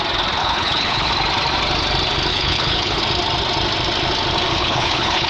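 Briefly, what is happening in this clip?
Class 749 diesel locomotive approaching under power with a train.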